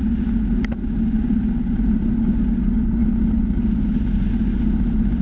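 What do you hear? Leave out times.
Steady low drone of wind rush and tyre noise on asphalt, picked up by a GoPro mounted on the front of a time-trial bicycle riding along a road at speed.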